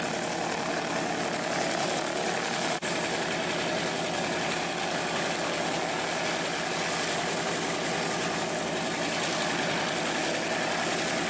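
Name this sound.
aircraft engine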